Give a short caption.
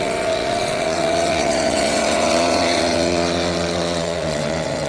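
Propeller engines of several large-scale radio-controlled WW1 biplane and triplane models droning in flight.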